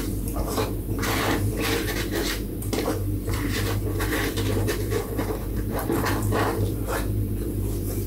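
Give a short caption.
Close-up eating sounds: chewing, lip smacking and the sucking of fingers, with fingers scraping and picking at a cardboard pizza box, as many irregular small clicks and smacks over a low steady hum.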